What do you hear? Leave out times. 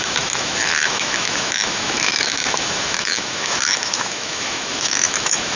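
Small scattered clicks and light scrapes from fly-tying handling: a metal bobbin holder and its tying thread being worked around the hook head.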